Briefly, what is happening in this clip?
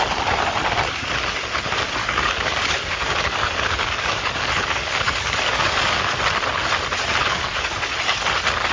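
Pakistan Railways Tez Gam Express passenger train running along the track: a steady rushing rattle of wheels and coaches.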